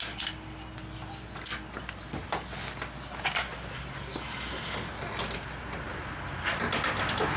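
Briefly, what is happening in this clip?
Scattered small metallic clicks and clinks of hand tools being handled, a socket wrench and extension being fitted.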